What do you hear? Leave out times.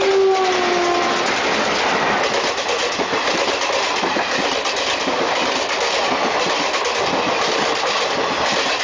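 An Indian Railways WAG5 electric locomotive passes close at speed with its horn sounding.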